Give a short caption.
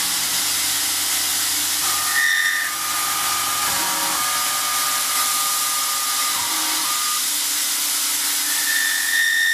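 CNC milling of a 1911 slide on a converted RF45 mill.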